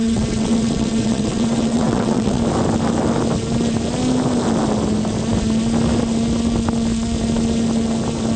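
Electric motors and propellers of a multirotor drone hum steadily, heard close up from the camera carried on the aircraft itself, with wind rushing over the microphone. The pitch lifts briefly about four seconds in as the motors speed up, then settles back.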